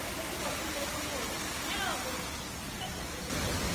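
Steady rushing hiss of water in an indoor spa pool, with faint distant voices. The noise changes character abruptly near the end.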